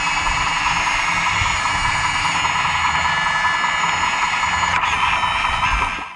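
Hydraulic pump of a radio-controlled model excavator whining steadily while its hydraulic tool pushes a steel rod into a small hole in the ground, with low rumbling and a few knocks; the sound fades out near the end.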